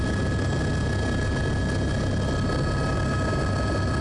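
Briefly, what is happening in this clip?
Helicopter running on the ground, heard from inside the cabin: a steady whine of several held tones over a loud, unchanging rotor and engine noise.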